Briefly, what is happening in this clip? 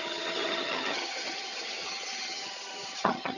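Woodworking power tools and shop machinery running: a steady motor hum with spells of rougher sawing or planing noise.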